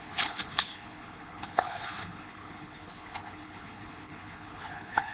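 Kitchen knife cutting raw potato slices into strips on a plastic cutting board: several short, sharp taps as the blade goes through and meets the board, the loudest a little under a second in and about two seconds in.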